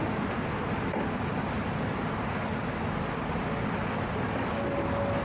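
A single sharp knock about a second in as the loose front fender panel is set against the car body, over a steady outdoor background hum; a short squeak near the end.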